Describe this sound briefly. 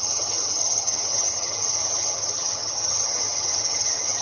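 Steady, high-pitched hiss of shortwave receiver noise carrying a weak slow-scan television signal, with a faint steady tone beneath it.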